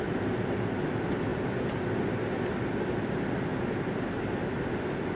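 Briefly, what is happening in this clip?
Steady running noise of a Hayabusa Shinkansen heard inside the passenger car: an even rumble and hiss, with a few faint high ticks.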